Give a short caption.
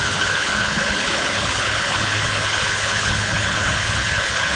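Small tractor's diesel engine running steadily while driving a mini round baler through cut grass, with a thin steady whine above the engine note.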